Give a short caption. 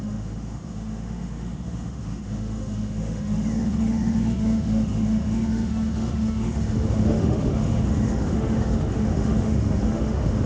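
Toyota 2JZ inline-six engine idling steadily, with a constant low hum.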